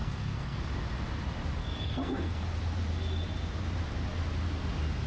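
Street traffic on a rain-wet road: a steady low rumble of passing vehicles, with a brief voice about two seconds in.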